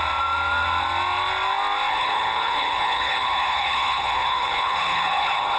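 USAR Pro Cup Ford stock car's V8 engine at race speed, heard from inside the cockpit, climbing steadily in pitch for about four seconds and then falling away.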